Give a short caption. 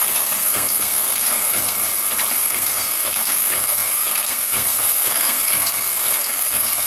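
Ultrasonic bottle washing machine running: a steady hiss of water spray with frequent small clicks and clatters from its mechanism, over a high-pitched whine.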